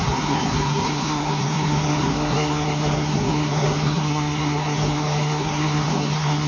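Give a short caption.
Eight-head paper core polishing and grinding machine running steadily, its motors and grinding heads giving a continuous hum over a hiss.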